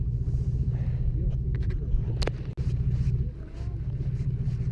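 Boat engine running with a steady low rumble, and one sharp click about two and a half seconds in.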